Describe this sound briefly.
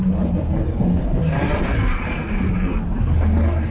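E-bike riding on city pavement: steady tyre and wind noise.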